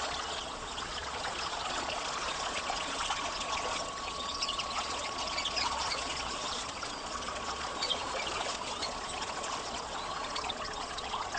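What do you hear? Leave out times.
Running water flowing in a steady, even rush, with a faint steady high tone underneath.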